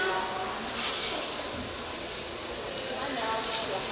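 Indistinct voices of people talking over the background hubbub of a busy indoor public space.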